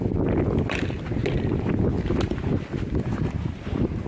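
A few sharp knocks of a hurley striking a sliotar and the ball hitting a wall, the loudest about a second in, over wind rumble on the microphone.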